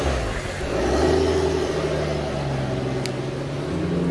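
Sports car engine running at low revs as the car pulls slowly away, with a slight swell in revs about a second in.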